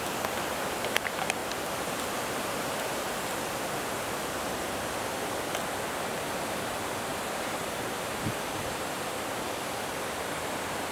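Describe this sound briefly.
Steady rush of running water from the park's stone water channels and a spouting stone basin.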